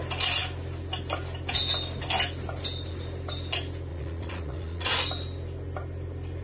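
Steel chain of a 1-ton manual chain hoist clinking and rattling as it is hauled by hand, with sharper metallic clinks about half a second in and again around four and a half seconds in, over a steady low hum.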